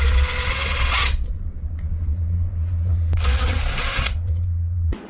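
Power driver with a 5/32-inch hex bit run in two bursts of about a second each, backing hex screws out of a Sherwood raw water pump's worn backing plate. A steady low hum runs underneath and cuts off suddenly near the end.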